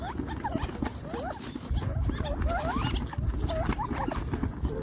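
A close flock of Gambel's quail feeding, giving many short soft contact calls, several a second and overlapping, with light clicks of pecking among gravel. A low rumble comes in about two seconds in.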